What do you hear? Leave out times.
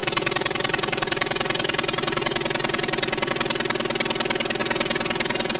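Light aircraft's piston engine running steadily, with a rapid, even pulsing.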